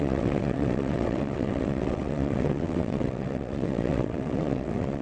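Steady engine and road noise of a vehicle driving at speed, a constant low rumble and hiss with no distinct events.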